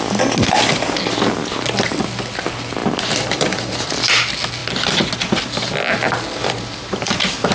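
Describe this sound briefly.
Adhesive-backed rubbery palm-rest pad being pried and peeled off a Dell E6400 XFR rugged laptop: irregular crackling and tearing as the strong glue lets go, with a few sharp snaps.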